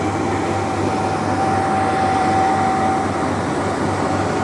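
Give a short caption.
A 3D-printer filament extrusion line running.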